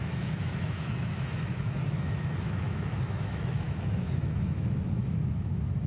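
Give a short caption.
Boeing 737-800's twin CFM56-7B turbofans spooling up for takeoff.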